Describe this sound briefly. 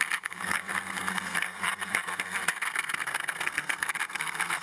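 Small multirotor drone's electric motors and propellers buzzing steadily, heard up close from the camera on the airframe, the hum wavering slightly in pitch as the drone turns and holds position.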